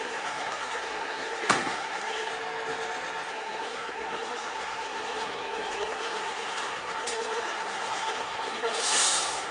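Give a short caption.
Steady hum of electric popcorn machines running off a power inverter, with a few sharp clinks and a short rattling rush as unpopped kernels are poured into the hot kettles.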